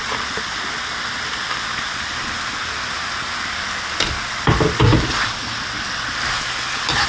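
Stir-fry of shrimp, pork, carrot and freshly added bean sprouts sizzling in a hot wok with a steady frying hiss. About halfway through and again near the end, a metal ladle knocks against the wok a few times as the filling is stirred.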